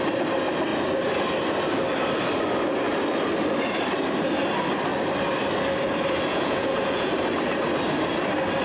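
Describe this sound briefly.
Mixed freight train's cars rolling past: a steady, loud rumble and clatter of steel wheels on the rails.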